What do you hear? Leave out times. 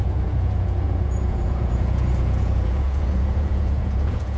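Scania N94 bus's nine-litre five-cylinder diesel engine and drivetrain running under way, heard from inside the passenger saloon.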